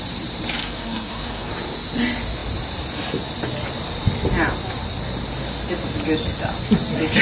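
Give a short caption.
Steady, high-pitched chorus of insects.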